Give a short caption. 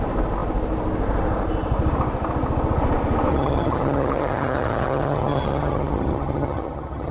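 Motorcycle engine running steadily while riding at low speed in traffic, with road and wind noise on the rider's microphone.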